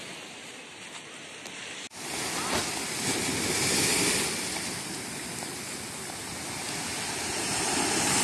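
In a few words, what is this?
ocean waves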